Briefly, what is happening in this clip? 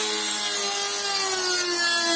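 Small handheld rotary tool with a cut-off disc spinning up and cutting into a TV's LED backlight strip: a steady high whine with a grinding edge.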